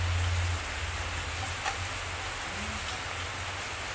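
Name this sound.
rain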